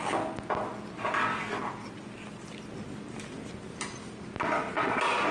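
Harlequin macaw shredding paper towel on a glass tabletop: scattered sharp clicks and taps of its beak against the glass, mixed with soft paper tearing, getting busier and louder near the end.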